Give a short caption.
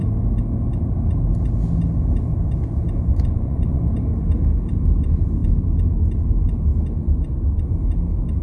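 Car cabin road noise, a steady low rumble, with the turn signal's regular ticking as the driver waits to change lanes.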